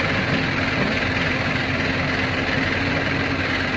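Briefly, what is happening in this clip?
Heavy diesel engines of a dump truck and a Hyundai 220 excavator running steadily, a constant low drone with no strong knocks or impacts.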